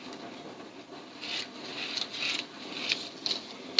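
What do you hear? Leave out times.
Plastic packaging crinkling, with small hard plastic Hot Wheels track parts clicking and clattering as they are handled and taken out.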